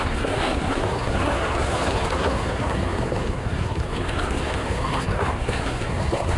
Lake shore, Kariba Lake, Sinazongwe, Zambia - rigs moving out on the lake for the night...
Kapenta fishing is big business at Kariba lake; for three weeks every months, the lake is filled with kapenta rigs fishing; in fact, from far away, a newcomer may think there's a big city out there in the dark; only one week over the full moon, there's quite; fishing is not permitted; each rig has at least two generators running, one to lift the net the other for movement of the rig...
Southern Province, Zambia, 7 July 2018